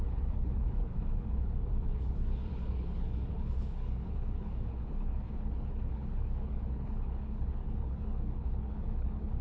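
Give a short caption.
JR Kyushu KiHa 125 diesel railcar heard from inside the cabin, slowing to a stop at a station: a low rumble of the DMF13HZ diesel engine and running gear that eases off gradually.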